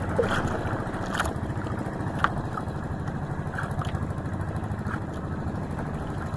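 A small boat engine running steadily at idle, with a couple of faint clicks.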